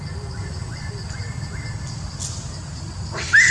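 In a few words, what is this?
monkey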